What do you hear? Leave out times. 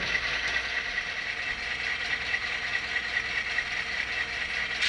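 Soundtraxx Tsunami sound decoder playing a diesel locomotive engine sound through an HO scale GP9 model's small speaker, running steadily with a light mechanical rattle.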